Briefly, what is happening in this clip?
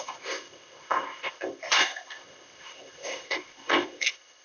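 Patient attachments being snapped onto the quick-connect points of a Harmony SHR upper-limb rehabilitation exoskeleton: a run of sharp clicks and clunks at irregular intervals.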